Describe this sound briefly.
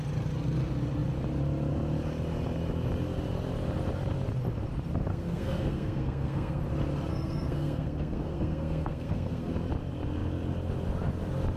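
Motorcycle engine running steadily under the rider, its pitch drifting gently up and down with the throttle in slow traffic, over a haze of road and traffic noise.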